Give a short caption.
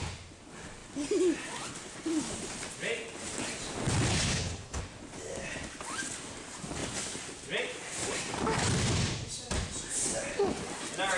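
A group of judoka doing breakfalls together, slapping and landing on the tatami mats.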